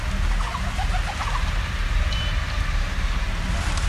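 Outdoor ambience: a steady low rumble with short bird chirps now and then.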